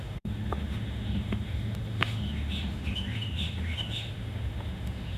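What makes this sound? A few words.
birds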